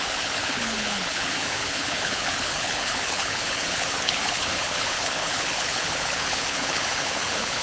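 Steady, faint rushing of running water.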